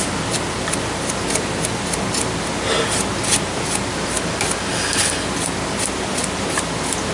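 Small paintbrush stroking an ink wash onto a plastic model building wall: faint, irregular light scratches, a few a second.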